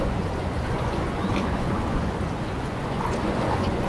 紅頭村, Ponso no Tao - Small pier
Small pier
Zoom H2n MS +XY